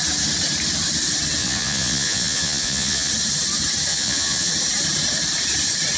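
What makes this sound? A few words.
forest ambience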